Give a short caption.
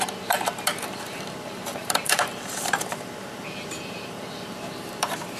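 Small plastic-and-metal clicks and knocks of USB 3.0 cable plugs being handled and pushed into the USB ports of a PCIe splitter card.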